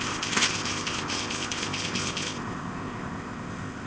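A large sheet of paper rustling and crackling faintly as its curled end is pressed flat. The crackle stops about two and a half seconds in, and there is one sharp tick shortly after the start.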